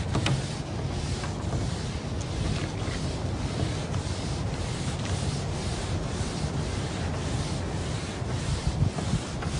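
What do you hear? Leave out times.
#0000 steel wool scrubbing a teak tabletop wet with mineral spirits.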